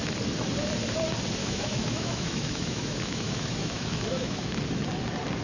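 Steady hiss of rain falling on water and pavement, with faint distant voices now and then.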